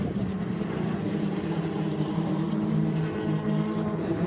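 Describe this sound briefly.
Jet aircraft flying past overhead during a display.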